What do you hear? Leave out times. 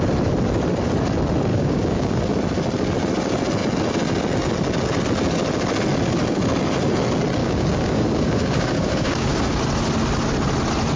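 Offshore performance powerboats running at speed: a loud, steady engine drone mixed with rushing water and wind.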